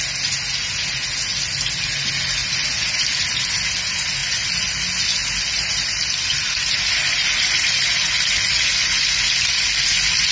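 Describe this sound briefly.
Hot oil sizzling in a frying pan as round minced-meat galouti kababs are laid in and shallow-fried on a low flame. It is a steady hiss that grows louder and more crackly as more kababs go into the oil.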